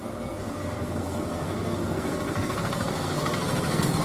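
A motor running steadily, a low rumble with a constant hum that grows louder toward the end.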